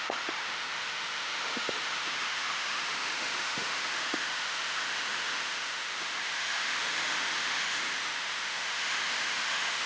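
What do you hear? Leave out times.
Small waterfall with a steady rush of falling water.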